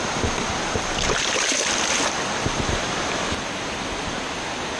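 A short burst of splashing about a second in, as a released blue catfish kicks free of the hand at the side of a kayak, over steady wind and water noise.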